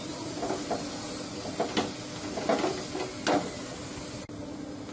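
Missi roti sizzling in desi ghee on a hot tawa, with a flat steel spatula scraping and pressing it against the pan several times; the two loudest scrapes come about two and three and a half seconds in.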